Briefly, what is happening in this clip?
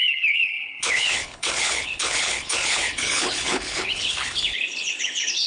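Birds chirping in the background, with repeated sharp clicks and taps. The sound comes in short stretches that start and stop abruptly.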